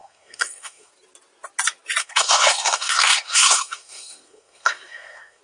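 A picture-book page being turned by hand: a run of short, crisp paper rustles and crackles lasting a few seconds.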